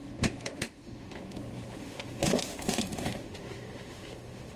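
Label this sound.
plastic bag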